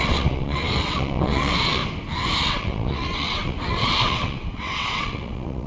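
Cockatoos giving a run of harsh screeches, about seven calls roughly one every second, stopping near the end. They are calling in agitation at a hawk circling overhead.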